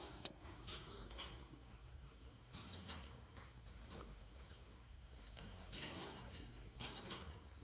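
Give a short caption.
Lovebirds in a wire cage.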